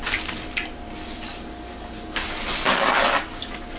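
Small wet clicks and smacks of eating a seafood boil with the hands. About two and a half seconds in there is a brief rustle of a paper towel, the loudest sound, as she wipes her face.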